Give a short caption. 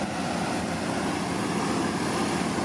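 Steady aircraft engine noise on an airport apron, an even drone without any sharp events.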